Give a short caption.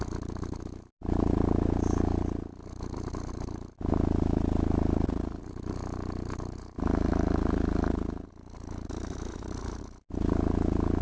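Domestic cat purring steadily as it is brushed and stroked.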